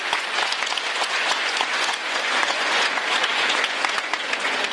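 A large audience applauding: many hands clapping, steady throughout.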